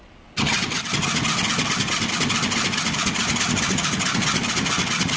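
Homemade syringe air pump driven by a small DC gear motor, switched on about half a second in and then running steadily with a loud, fast mechanical rattle.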